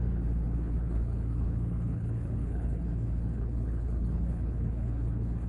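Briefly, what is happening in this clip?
Douglas DC-3's two radial piston engines droning steadily, heard from inside the cabin with the rush of air around the fuselage.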